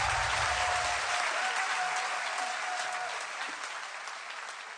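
A large audience applauding, the clapping fading out gradually.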